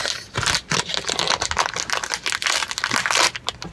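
Packaging crinkling in a dense run of quick crackles as PVC patches are handled and taken out.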